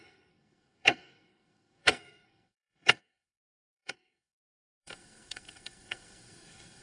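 Wall clock ticking once a second, five sharp ticks with the last one fainter. About five seconds in the ticking stops and computer keyboard typing takes over, light irregular key clicks over a low hiss.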